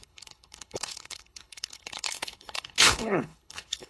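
Foil booster pack of Pokémon trading cards being torn open and crinkled by hand: a run of quick crackles and crinkles. About three seconds in, a short voiced sound falling in pitch.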